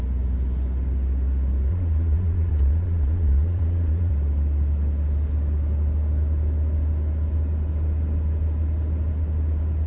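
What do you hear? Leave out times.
Car driving at steady road speed: a constant low rumble of tyres and engine, unchanging in pitch.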